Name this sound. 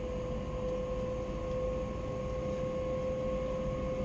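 machine hum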